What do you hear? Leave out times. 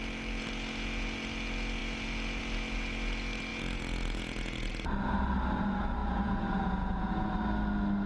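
The V8 engine of the Viking T6 racing lawn mower, running flat out.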